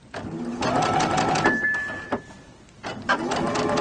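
Domestic sewing machine stitching a seam in quick bursts of needle strokes, running on a nearly empty bobbin. It runs for about two seconds, pauses, and starts again near the end. A brief high steady tone sounds as the first run stops.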